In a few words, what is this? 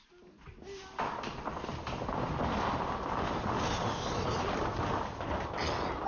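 metal sheet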